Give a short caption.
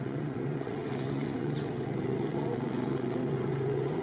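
A motor engine drones steadily.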